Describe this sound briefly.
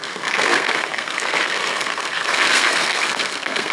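Crinkling of a freeze-dried meal pouch and a plastic zip-top freezer bag as dry beef stroganoff with noodles is poured from the pouch into the bag, with a few louder rustles.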